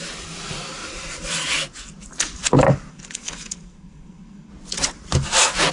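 Something rubbing over wood: a soft hiss at first, a few knocks and clicks partway through, then quick, steady rubbing strokes from about five seconds in.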